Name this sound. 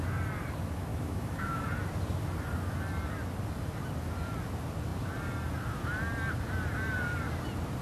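crow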